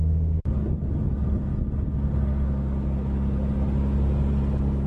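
Toyota Lite Ace van's engine running steadily under way on a rough dirt road. There is a brief break about half a second in, after which the engine runs at a slightly higher pitch.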